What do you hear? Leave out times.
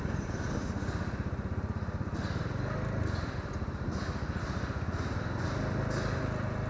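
A Honda automatic scooter's small single-cylinder engine running steadily as it rides slowly.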